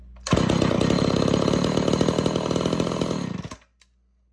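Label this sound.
chainsaw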